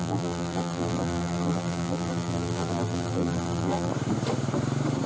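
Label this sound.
motorcycle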